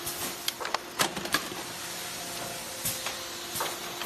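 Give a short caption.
Rotary plastic-cup sealing machine running: a steady mechanical hum with irregular sharp clicks and knocks as it works.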